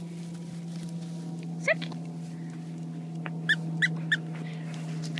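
Schnauzer giving one short, high bark about two seconds in, then three quick ones in a row about two seconds later.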